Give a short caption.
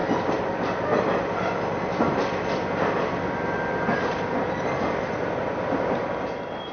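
Diesel railcar running, heard from inside the passenger cabin, with wheel squeal as it takes curves.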